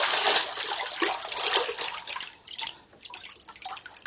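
Water splashing and gurgling in a yacht's flooded bilge, where seawater is coming in through an open through-hull hole and hands are working in it. The splashing is busy for about two and a half seconds, then dies down to a few scattered splashes and drips.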